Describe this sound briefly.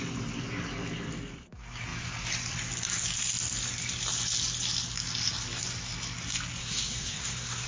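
Whole chickens roasting on a spit over a charcoal fire, fat and juices sizzling on the hot coals.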